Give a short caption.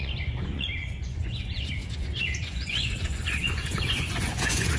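Small birds chirping and singing in the surrounding trees, many short repeated notes, over a low steady outdoor rumble.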